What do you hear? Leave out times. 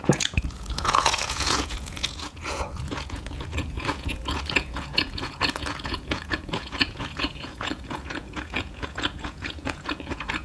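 Close-up crunching and chewing of a crispy fried Monte Cristo sandwich dipped in tteokbokki sauce.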